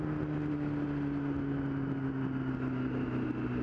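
Yamaha R6's inline-four engine running at a steady cruise, its note slowly falling as the revs ease off, with wind and road noise over it.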